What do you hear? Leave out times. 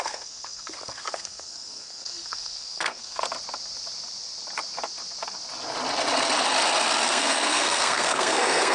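Plastic toy articulated bus rolling down a board ramp.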